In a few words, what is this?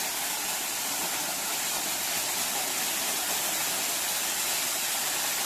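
waterfall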